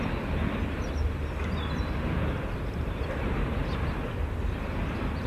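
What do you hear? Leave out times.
CSX autorack freight train rolling past the crossing: a steady low rumble.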